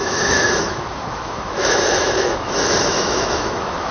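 A man breathing heavily close to the microphone: four audible breaths, each a short hiss under a second long, with short pauses between.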